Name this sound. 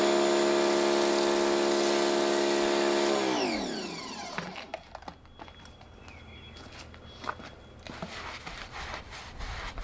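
pressure washer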